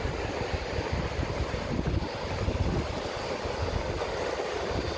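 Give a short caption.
Gusty wind buffeting the microphone with a low rumble, over the steady wash of ocean surf breaking on rocks.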